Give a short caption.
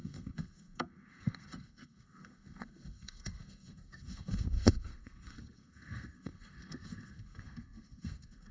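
Ratchet wrench on a long socket extension tightening the brake master cylinder's mounting nuts: scattered metallic clicks and knocks.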